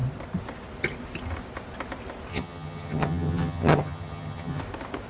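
Clothes hangers clicking and clacking against a closet rod as a dress is hung up: several sharp clicks, the loudest about three and a half seconds in.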